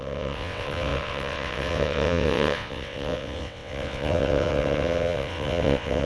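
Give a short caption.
Enduro dirt bike engines on a steep rocky climb, revving hard in short bursts with the pitch sweeping up and down again and again.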